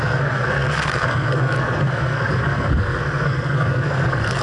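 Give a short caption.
Steady rush of strong wind on the microphone and water rushing along a 470 sailing dinghy's hull.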